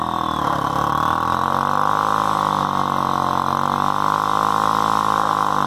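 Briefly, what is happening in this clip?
Hero Honda Karizma ZMR's 223 cc single-cylinder engine revving hard in a stationary burnout, the rear tyre spinning against the road until it smokes.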